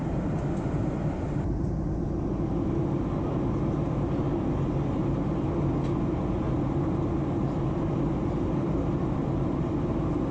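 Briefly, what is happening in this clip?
Steady cabin drone of a Boeing 737-800 in flight, heard from a window seat: the hum of its CFM56 turbofan engines mixed with airflow noise.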